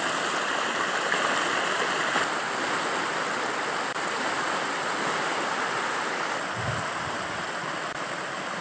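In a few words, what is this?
stream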